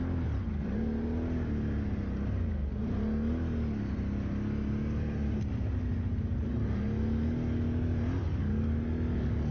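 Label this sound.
ATV engine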